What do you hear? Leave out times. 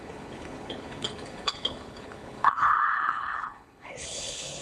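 Rice paper, lettuce and herbs handled by hand while a beef spring roll is wrapped and rolled: small crinkles and taps.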